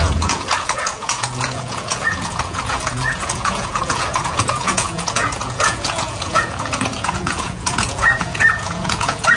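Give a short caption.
Hooves of a group of horses clip-clopping on a concrete street as they walk, with voices in the background.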